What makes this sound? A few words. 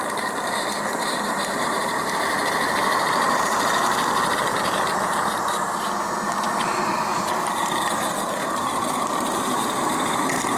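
model steam locomotive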